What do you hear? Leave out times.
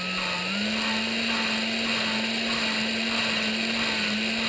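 Power drill/driver in low gear spinning a valve against its seat in an aluminium cylinder head, lapping it in: a steady motor whine with a regular pulsing.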